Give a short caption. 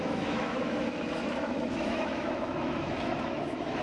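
US Navy Black Hawk helicopter flying low overhead: steady, loud rotor and turbine noise.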